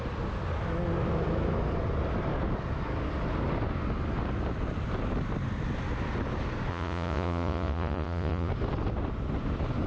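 Steady wind rushing over the microphone with a BMW motorcycle's engine running underneath, heard from the passenger seat while riding.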